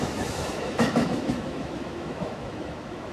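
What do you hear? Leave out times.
JR Yokohama Line E233-series electric train accelerating away: its traction motors give a rising whine while the wheels click over the rail joints in a steady rhythm.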